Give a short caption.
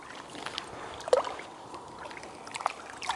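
Small lake waves lapping and slapping against a concrete shore edge, in irregular splashes over a low wash.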